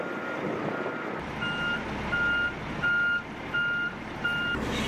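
A heavy military truck's reversing alarm beeping about one and a half times a second. It is fainter at first and louder from about one and a half seconds in, over the truck's diesel engine running. The beeps stop near the end, where there is a short hiss.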